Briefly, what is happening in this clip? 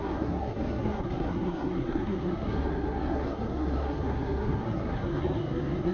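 Ducati Streetfighter V4 motorcycle's V4 engine running at a steady cruising speed under light throttle. Its pitch steps a little a few times as the throttle and gears change.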